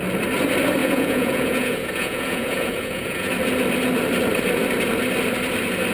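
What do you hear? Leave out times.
Observatory dome shutter opening.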